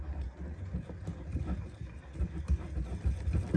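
Wire whisk beating thick batter in a glass bowl: a quick, uneven run of faint taps and wet stirring.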